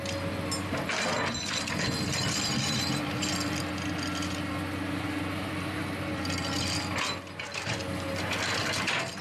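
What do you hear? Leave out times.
Komatsu crawler excavator's diesel engine working under load, a steady drone with a hydraulic whine that swells and fades as the boom and bucket move. The steel bucket scrapes and knocks through rock and soil with scattered clanks and clattering stones.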